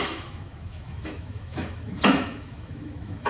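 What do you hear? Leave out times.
Quick-release locks on a Worx Nitro 40V lawn mower's folding handle being worked by hand: three loud, sharp clacks, each ringing briefly, with a few lighter clicks between them.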